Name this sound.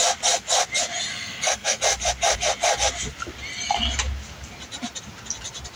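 drawing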